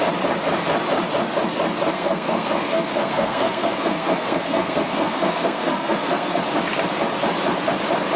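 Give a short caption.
Machinery of a wood pellet and briquette processing line running steadily, with a fast, even rhythmic pulse in the noise.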